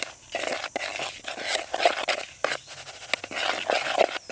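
Metal spoon stirring and scraping a gritty dry powder of ground eggshells, banana peel, cinnamon and coffee grounds in a plastic bowl, in quick, irregular strokes.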